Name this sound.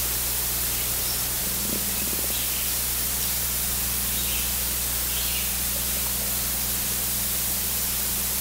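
bird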